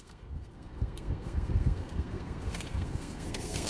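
Low, irregular rumbling handling noise from a phone being moved about, with light rustling near the end as bagged comics are handled.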